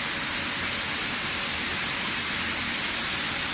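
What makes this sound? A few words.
cable extruder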